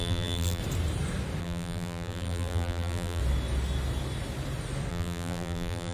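Low rumble of road traffic, steady with slow swells in loudness.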